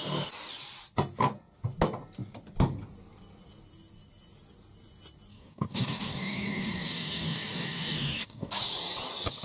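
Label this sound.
electric drill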